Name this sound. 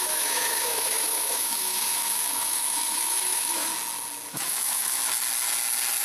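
welder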